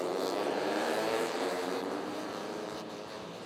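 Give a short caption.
Tuned 150 cc four-stroke fuel-injected underbone race motorcycles running hard around the circuit, engine pitch rising and falling as they accelerate and brake through the corners.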